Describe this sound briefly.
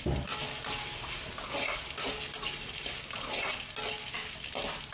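Dried red chillies and whole spice seeds frying in oil in a steel kadai, with a steady sizzle and the frequent scrape and tap of a slotted spatula stirring them around the pan.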